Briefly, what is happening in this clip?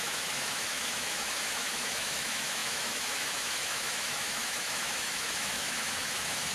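Small waterfall splashing over a rock ledge into a pool: a steady, unbroken rush of falling water.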